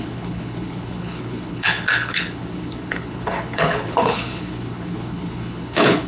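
Fixed-blade combat knives handled on a wooden tabletop: a few light clicks and taps of blade and polymer handle against wood about one and a half to three and a half seconds in as a knife is turned and laid down, then one louder knock about five and a half seconds in.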